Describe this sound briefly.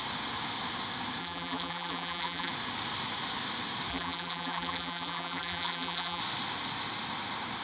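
Combine harvester running steadily while harvesting, heard as a constant hissing machine noise.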